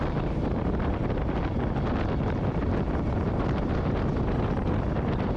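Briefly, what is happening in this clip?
Steady wind noise on the microphone of a moving motorcycle, over the even running of a Royal Enfield Meteor 350's single-cylinder engine.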